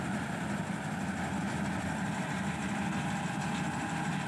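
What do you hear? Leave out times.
Combine harvester running steadily while cutting paddy, a continuous engine and machinery hum.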